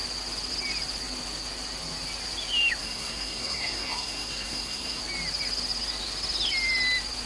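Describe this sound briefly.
Night chorus of crickets: a steady, high chirring that swells and fades slowly.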